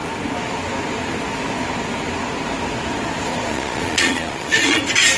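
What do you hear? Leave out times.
Food being scraped out of a metal wok into a ceramic serving dish: a steady background hiss.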